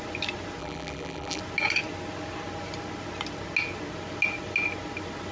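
A few light clinks of a utensil against a glass jar as banana peppers are fished out: a quick cluster about one and a half seconds in, then single clinks spread over the next few seconds.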